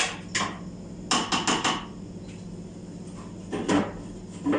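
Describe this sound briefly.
Spoon clinks and knocks against a blender jar.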